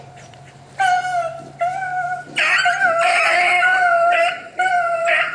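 A pack of rabbit hounds baying and yipping in long, held cries, starting about a second in, with several dogs crying together in the middle. The dogs are opening on the rabbit's trail as the chase begins.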